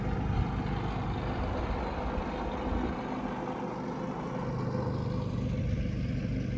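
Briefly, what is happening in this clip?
A motor running steadily with a constant low hum and hiss.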